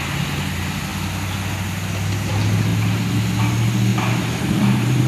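Diesel locomotives of an approaching freight train, their engines' low hum growing steadily louder.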